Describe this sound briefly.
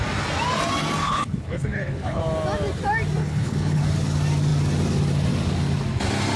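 A series of sports cars accelerating hard past one after another, each engine revving up in rising sweeps of pitch and falling away.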